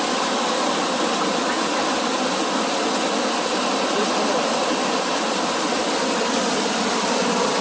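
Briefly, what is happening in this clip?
Mountain stream rushing over rocks and pouring down a small cascade.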